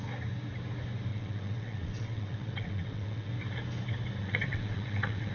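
Steady low hum and hiss of a recorded 911 telephone line, with a few faint clicks.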